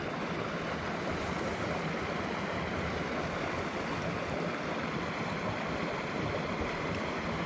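Steady, even rushing outdoor noise with no distinct events.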